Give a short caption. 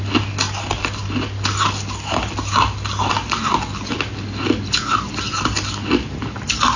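A person biting and chewing chunks of packed, snowy ice close to the microphone: irregular, repeated crunches.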